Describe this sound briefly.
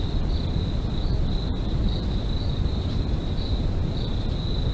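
Crickets chirping in a continuous, rapid pulsing trill, over steady low background noise.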